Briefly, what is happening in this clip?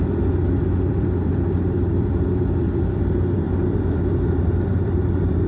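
Cabin noise of a Bombardier Q400 turboprop in flight: the steady, loud drone of its propellers and engines, with a strong low hum.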